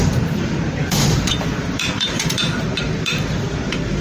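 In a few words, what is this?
hammer on anvil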